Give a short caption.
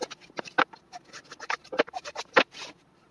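Pine boards being handled and stacked on a workbench.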